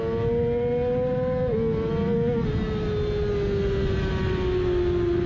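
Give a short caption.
2007 Yamaha R6 race bike's inline-four engine at high revs, heard from on board, its note climbing and falling as the bike accelerates and slows.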